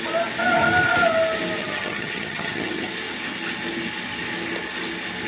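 A rooster crows once: one drawn-out call of about two seconds, starting just after the beginning and dropping in pitch at its end.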